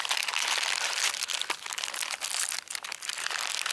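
A clear plastic zip-top bag and the plastic wrappers of the food bars inside it crinkling and crackling as hands rummage through it, with a few sharper crackles among the steady crinkling.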